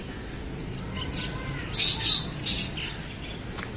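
Rose-ringed parakeet calling: two short, shrill calls close together about halfway through, with faint chirping around them.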